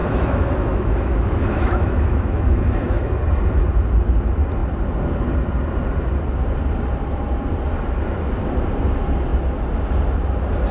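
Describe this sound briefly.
An Airbus A320-family airliner's jet engines at takeoff power during the takeoff roll.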